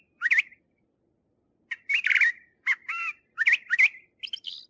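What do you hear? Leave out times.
Brown thrasher singing.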